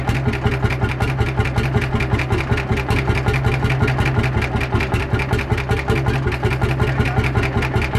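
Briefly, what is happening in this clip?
Lanz Bulldog tractor's single-cylinder two-stroke hot bulb engine running steadily at idle, its exhaust beating in an even, rapid rhythm.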